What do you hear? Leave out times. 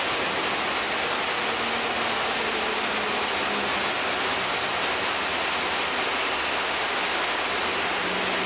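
Inside the lower deck of an Alexander Dennis Enviro400 double-decker bus on the move: a steady, loud rush of air conditioning over the engine's drone, whose pitch shifts slowly as the bus drives.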